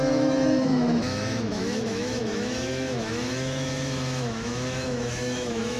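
Ski-Doo snowmobile's two-stroke engine running on the stand at a fast idle. The revs drop a little after about a second and a half, then gently rise and fall.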